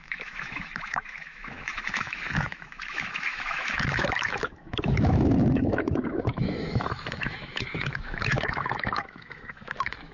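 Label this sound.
scuba bubbles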